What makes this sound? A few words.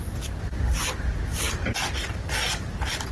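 palette knife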